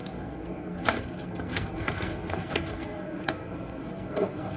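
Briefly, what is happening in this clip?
Frozen cut fries being pulled apart on a sheet pan and dropped into a wire-mesh fryer basket: irregular light clatters and taps, over a steady hiss.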